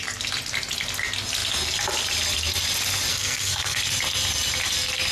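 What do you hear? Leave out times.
Mustard and cumin seeds sizzling and crackling in hot mustard oil in a kadhai as a spatula stirs them.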